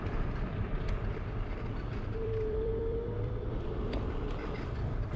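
A vehicle on the move with the cameras on board: a steady low rumble and wind-like noise, with a few sharp knocks. Midway, a thin whine comes in for about a second and a half, slowly rising in pitch.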